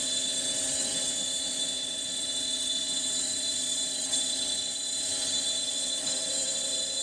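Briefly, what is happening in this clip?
C.R. Onsrud CNC router's spindle running with its bit milling an HDPE sheet: a loud, steady machine whine made of several held tones. The highest tone briefly drops out a few times as the cut goes on.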